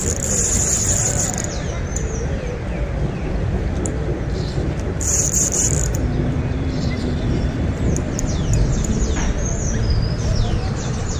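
Outdoor ambience with birds chirping: a run of quick, short falling chirps over the last few seconds. Two brief high buzzing bursts come near the start and about four and a half seconds in, and a low steady rumble lies under everything.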